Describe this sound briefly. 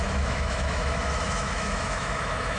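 Diesel freight locomotive running with a low, pulsing engine rumble as the train moves slowly away.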